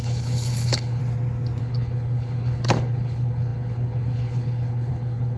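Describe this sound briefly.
A steady low hum throughout.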